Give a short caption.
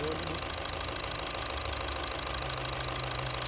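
Volkswagen Jetta diesel engine idling steadily, heard up close in the engine bay over the injectors.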